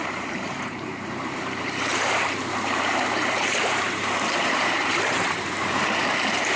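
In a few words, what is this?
waves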